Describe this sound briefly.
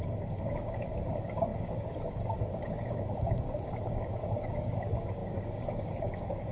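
Steady, muffled rush of circulating pond water heard through a camera held underwater in a koi pond, the water kept moving by the filter-fed jets, with a few light knocks now and then.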